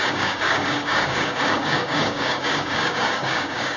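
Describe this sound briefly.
Hand sanding of a fiberglass kayak hull edge: quick back-and-forth strokes of sandpaper rubbing on the fiberglass.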